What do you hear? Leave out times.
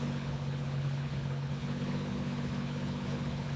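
Turbocharged Mitsubishi 6G74 3.5-litre V6 in a Galant, heard from inside the cabin, revved in a series of throttle blips that rise and fall in pitch.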